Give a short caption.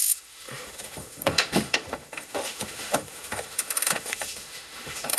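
Irregular metallic clicks and taps of a socket and extension being worked onto the car horn's mounting bolt.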